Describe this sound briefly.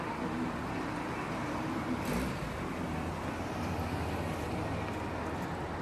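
Classic car engines running at low speed amid steady street traffic noise.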